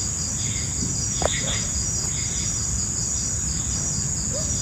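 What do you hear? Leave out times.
Evening chorus of crickets and other insects: a steady, high-pitched pulsing trill over a low steady rumble.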